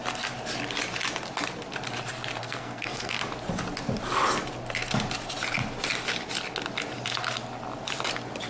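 Hands working loose the cooler's mounting brackets, jammed tight inside a small cardboard accessory box: crinkling and rustling of the packaging with many small clicks and scrapes.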